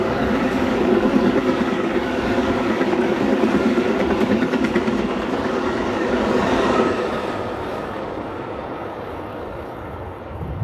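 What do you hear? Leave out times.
Amtrak passenger train passing close by.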